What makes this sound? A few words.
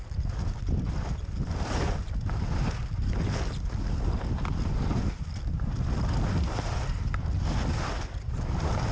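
wind noise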